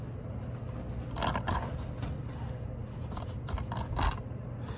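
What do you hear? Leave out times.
Plastic DVD cases being handled: scattered clicks and clacks of the plastic.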